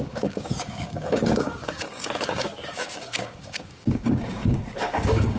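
Small metal clicks, scrapes and rattles as an old electric fan motor is handled and taken apart with gloved hands and a screwdriver, with a few heavier knocks in the last two seconds.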